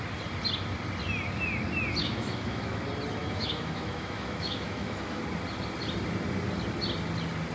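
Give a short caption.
A Boeing 787-8 airliner's jet engines flying high overhead.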